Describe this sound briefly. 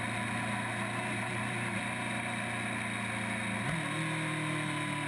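Honda CB1000's inline-four engine heard from its crash bar, with steady wind and road hiss.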